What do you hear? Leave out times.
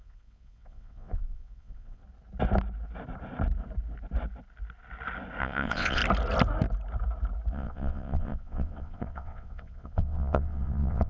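Underwater handling noise from a GoPro in its waterproof housing as it is pulled up from the lake bed: a muffled rumble of rushing water with many knocks and clicks against the housing.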